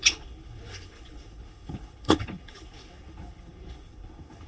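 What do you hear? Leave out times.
Hands handling cut-flower stems and foliage on a work table.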